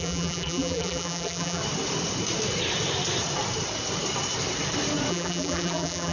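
Boiled potatoes being crushed by hand on a steel plate: faint soft squashing and a few light taps about two and a half seconds in, over a steady hiss and a thin high whine.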